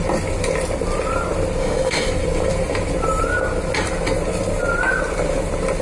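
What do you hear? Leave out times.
Steel slotted spoon clinking against an aluminium pressure cooker while scooping cooked tomatoes out of the dal: a few sharp clinks.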